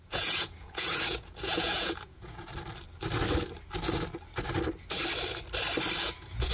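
The hobby servos of a 3D-printed pan-tilt camera mount whir in a run of short, raspy bursts, about one or two a second, as they follow the head tracker's movements.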